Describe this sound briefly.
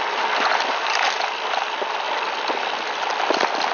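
SCOTT Addict Gravel 10 gravel bike riding fast down a rough dirt trail: tyres crunching over loose gravel and rocks and the bike rattling.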